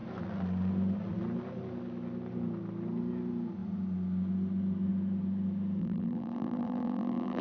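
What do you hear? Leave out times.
Lamborghini Murciélago 40th Anniversary's V12 idling.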